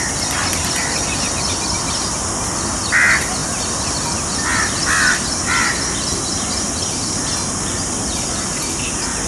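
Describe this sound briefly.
Wild birds calling: short calls in scattered bouts of one to three.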